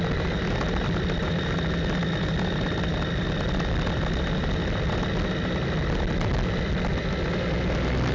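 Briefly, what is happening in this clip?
Motorcycle engine running at a steady road speed, its note holding over a loud low rush of wind and road noise.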